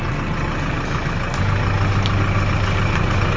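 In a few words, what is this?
truck engine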